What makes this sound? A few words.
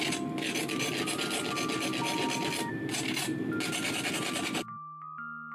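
knife scraping toast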